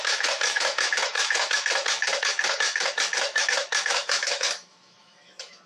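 Nerf Stockade blaster's mechanism ratcheting in a fast, even run of plastic clicks, about eight a second, as it is worked to test it after painting. The clicking stops about five seconds in, and one last click follows.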